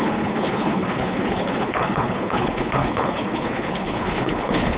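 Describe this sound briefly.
Scattered light clicks and taps as a gloved hand handles food and a small bowl on a tray, over a steady low hum.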